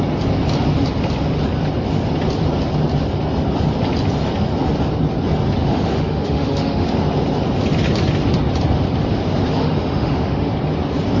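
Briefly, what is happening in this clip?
Steady drone of a Scania truck's diesel engine and tyre noise, heard inside the cab while cruising on the highway.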